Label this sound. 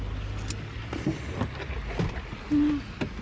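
vehicle interior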